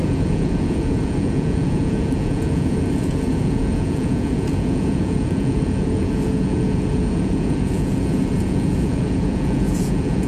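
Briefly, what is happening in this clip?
Steady drone of a turbofan airliner's cabin in flight: engine and airflow noise, heavy in the low range, with a faint steady hum running through it.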